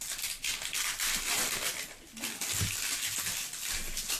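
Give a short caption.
A handful of wrapped trading card packs crinkling and rustling as they are shuffled in the hands.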